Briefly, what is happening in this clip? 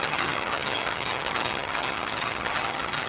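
Diesel engine of an Escorts Hydra 12 hydraulic crane running steadily under load while it holds the slung road roller.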